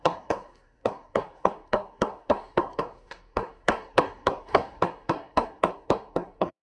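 Shoemaker's hammer striking the leather sole of a handmade shoe held on the lap: a steady run of sharp knocks about four a second, with a brief pause after about a second and a sudden stop about six and a half seconds in.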